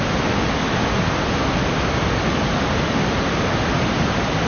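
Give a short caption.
A rocky mountain stream rushing over boulders in small cascades, a loud, steady roar of water.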